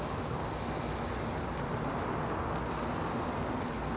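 Pork sausage links sizzling over hot charcoal on a grill grate: a faint, steady hiss.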